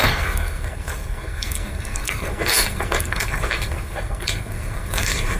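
A person chewing and crunching food eaten by hand, close to the microphone: a series of short, sharp crunches, loudest a little before three seconds in.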